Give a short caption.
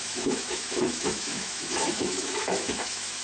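Chopped onion, peppers and tomato sizzling steadily in a frying pan as a sofrito cooks over a gas flame. A few scattered knocks and clicks sound over the sizzle.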